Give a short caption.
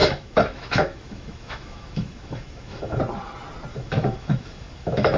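Hand tools clanking against the steel rod end of a hydraulic cylinder.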